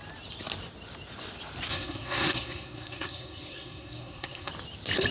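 Water splashing in a catfish pond as balls of homemade fish feed are thrown in: a few soft splashes, then a loud plop and splash near the end.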